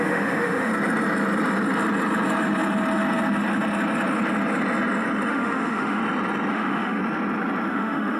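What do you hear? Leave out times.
Recorded diesel engine sound of a G-scale Piko Ludmilla locomotive model, played through its onboard loudspeaker as it runs past pulling freight wagons, mixed with wheels rolling on the track.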